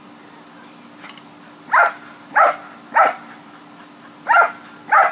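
A dog barking: three sharp barks in quick succession about two seconds in, a short pause, then two more near the end.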